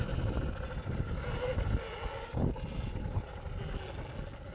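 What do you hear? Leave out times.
Electric dirt bike riding, its motor whine wavering up and down in pitch with the throttle, over low rumble and knocks from the ride.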